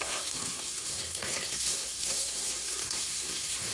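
Baby scallops and onions sizzling in butter in a frying pan, with a steady frying hiss and a few light clicks as the scallops are pushed in and moved around with chopsticks.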